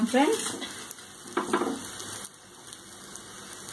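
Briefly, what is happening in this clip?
An omelette frying on a hot tawa, a faint, steady sizzle.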